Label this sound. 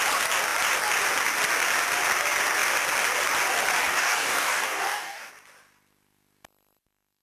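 audience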